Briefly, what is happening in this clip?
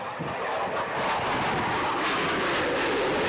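Military fighter jet flying a display pass.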